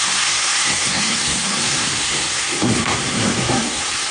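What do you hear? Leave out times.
Beef and carrots sizzling in a steel wok as they are stir-fried.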